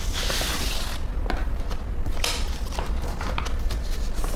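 Paper handling as a document folder is opened and the sheets are pulled out and lifted: a soft rustle of sliding paper in the first second, then several light clicks and taps, the sharpest about two and a half seconds in, over a steady low hum.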